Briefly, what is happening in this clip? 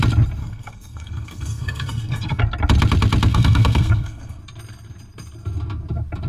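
Browning M2 .50 caliber heavy machine gun firing three bursts of evenly spaced rapid shots.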